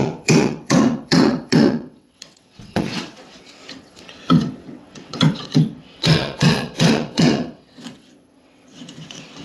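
Hammer driving a chisel into termite-rotted plywood, chipping the old wood out. Two runs of sharp blows, about two or three a second, with a short pause between them; the blows stop about seven and a half seconds in.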